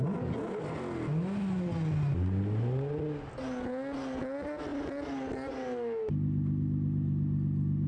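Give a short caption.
Several sports cars' engines revving one after another as they pull away, each blip of the throttle rising and falling in pitch. Among them are a Toyota GR Supra, a Nissan S14 and a Mazda RX-8 rotary.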